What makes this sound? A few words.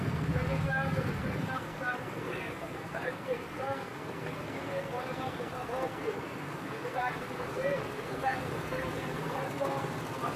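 go-kart engine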